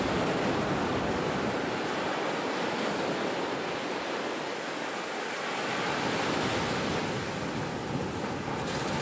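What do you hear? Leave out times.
Ocean surf breaking and washing up on the beach, a steady rushing wash.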